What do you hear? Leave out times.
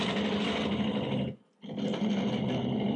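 Wood lathe spinning a spalted aspen vase, with a turning tool cutting at the narrow neck near its base. It comes in about nine short stretches, each broken off by an abrupt silence.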